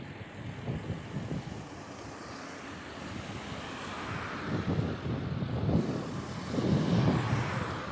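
A car approaching and passing close by, its tyre and engine noise swelling to a peak about six and a half seconds in and then fading away, heard from a moving bicycle over the rumble of wind and road.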